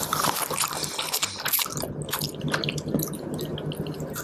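Close-miked wet eating sounds as a chicken foot in spicy broth is sucked, nibbled off the bone and chewed: a dense run of small wet smacks and clicks.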